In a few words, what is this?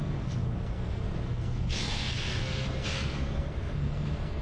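bus engine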